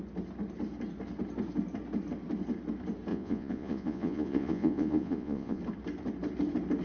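A large upright cat exercise wheel rolling with a steady rumble as a cat runs inside it, with a rapid clatter over the top. It gets a little louder in the second half and drops off near the end.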